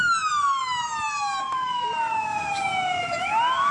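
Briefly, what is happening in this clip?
Emergency vehicle sirens, a fire truck's among them, wailing.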